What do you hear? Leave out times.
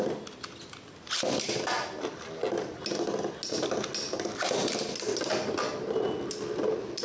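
Three metal Storm Pegasus Beyblade tops spinning in a plastic stadium: a steady whirr broken by many sharp clacks as they collide with each other and the stadium wall.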